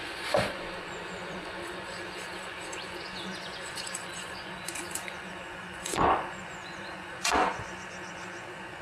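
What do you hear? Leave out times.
Cleaver chopping through a raw duck's legs on a wooden cutting board.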